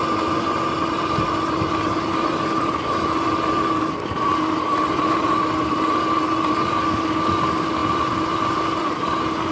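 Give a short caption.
Sur-Ron X electric dirt bike's motor and drivetrain whining as it gathers speed.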